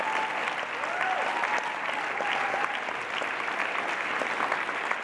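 Audience applauding, many hands clapping, with a few voices whooping in the first half; the clapping eases off slightly near the end.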